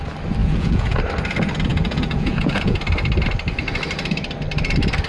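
Wind rumbling on the camera microphone, with footsteps on loose gravel as uneven knocks and crunches.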